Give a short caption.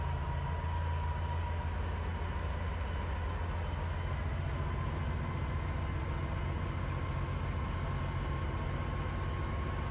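1945 Dodge Power Wagon tow truck's flathead six running as it drives, heard from inside the cab.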